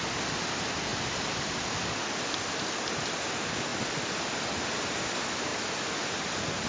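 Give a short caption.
Fast mountain river rushing over boulders: a steady, even rush of whitewater.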